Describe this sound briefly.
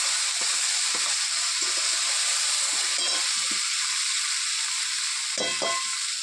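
Chopped onions dropped into hot mustard oil in a steel kadai, sizzling loudly the moment they go in. A metal spatula stirs them, with occasional scrapes and knocks against the pan.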